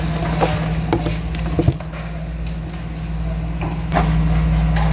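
Steady low mechanical hum that dips just before two seconds in and swells back at about four seconds, with a few light clicks and taps over it.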